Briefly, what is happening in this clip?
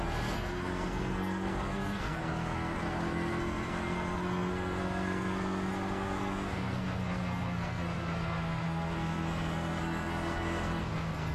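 Renault Clio Cup race car engine running hard and steady at high revs.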